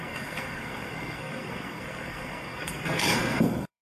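Steady hiss of television static, then two sharp clunks about half a second apart near the end, after which the sound cuts off abruptly.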